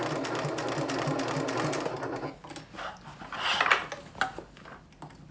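Janome HD9 Professional sewing machine stitching steadily through layered bag fabric, stopping about two seconds in. Then the fabric rustles as it is shifted and repositioned under the presser foot.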